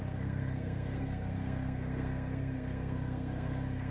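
ATV engine running steadily at a low, even speed as the machine crawls along a trail.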